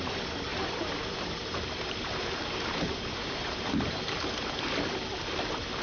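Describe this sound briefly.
Small river tour boat under way: a steady rush of water along the hull with a faint steady hum.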